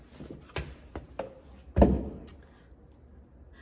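Handling of a stethoscope and its packaging: a few light clicks, then a single loud thump about two seconds in.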